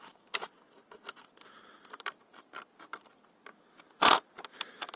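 Fingers scraping and clicking at the plastic battery compartment of a toy truck, picking at a rusted spring battery contact that is not making a good connection. A quick run of small clicks and scratches, with one louder knock a little past four seconds in.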